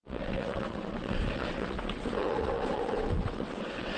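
Mountain bike rolling along a dirt track, heard from a handlebar-mounted camera: tyre rumble over the ground with small rattles and knocks from the bike, and wind buffeting the microphone. The noise swells for a moment about two and a half seconds in.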